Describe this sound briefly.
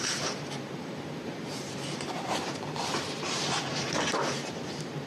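Pages of a paperback colouring book being turned and smoothed by hand.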